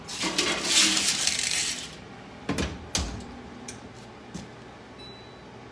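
A foil-lined baking pan with a wire rack slid onto the rack of a stainless Samsung oven, a scraping metal rattle for about two seconds. Then the oven door knocks shut twice in quick succession, followed by a couple of light ticks.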